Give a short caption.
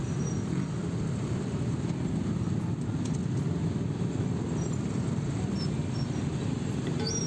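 Steady rumble of road traffic, motorcycle and car engines running and creeping forward in a slow, congested city lane.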